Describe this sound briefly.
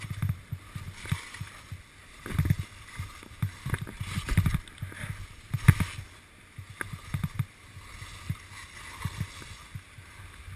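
Skis scraping and chattering over packed snow on a mogul run. It comes in irregular surges, with low rumbling thumps as the skis turn and hit the bumps.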